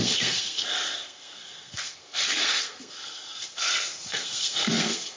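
A man breathing audibly amid rustling and handling noises as he moves and crouches, with a louder sound about four and a half seconds in.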